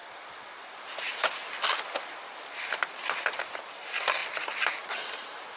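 Hands rummaging through small parts and tools in an open plastic compartment box: a run of light clicks and rustling with a few sharp clacks, lasting about four seconds.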